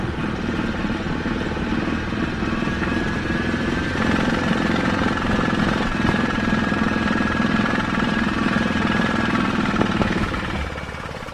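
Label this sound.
motorcycle engine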